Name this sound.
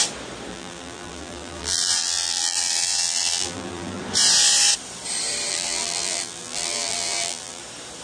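bench grinder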